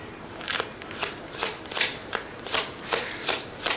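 A deck of tarot cards being shuffled by hand: a run of short, sharp card snaps, about three a second, starting about a second in.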